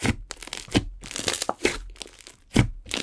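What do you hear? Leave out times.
Fingers poking, pinching and pressing foamy slime in a jar, giving a quick, irregular run of crackles that come in clusters with short pauses between.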